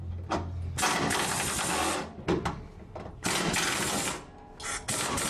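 Pneumatic air ratchet running in short bursts of about a second each, three times, as it spins off the 10 mm nuts on the radiator support cross member.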